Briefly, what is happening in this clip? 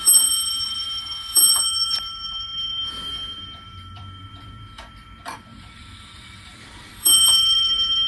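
Warmink Sallander wall clock's bell strike.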